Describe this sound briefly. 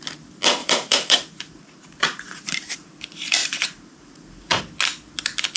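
Hands handling and opening a small clear plastic box of toy figures: plastic lid and case clicking and scraping.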